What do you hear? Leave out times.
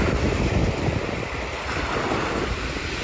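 Sea waves breaking and washing up a shingle beach.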